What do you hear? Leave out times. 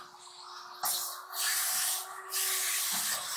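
Vacuum cleaner running, its hose and wand drawn over the top of a clothes dryer: a steady motor hum under rushing suction, with louder surges now and then as the nozzle moves over the surface.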